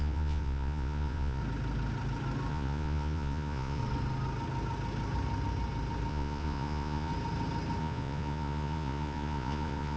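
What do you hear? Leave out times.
Kubota L6060 tractor's four-cylinder diesel engine idling steadily, with a steady whine above it.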